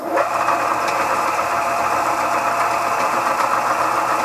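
Harbor Freight mill-drill switched on: the electric motor and spindle start suddenly and settle within half a second into a steady running hum. The fly cutter spins free, not yet lowered to the workpiece.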